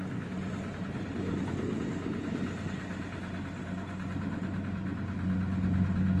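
Two-wheel walking tractor's single-cylinder diesel engine running steadily as it hauls a trailer of rice sacks across a paddy field, getting louder near the end.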